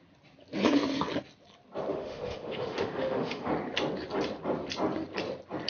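Close-up wet chewing and lip-smacking of a mouthful of rice and curry eaten by hand, in a steady run of about three smacks a second from about two seconds in, after a short louder mouth sound about a second in.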